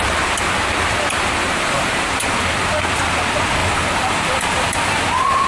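Steady rushing hiss of outdoor ambience with scattered sharp clicks at irregular intervals, and a short high call near the end.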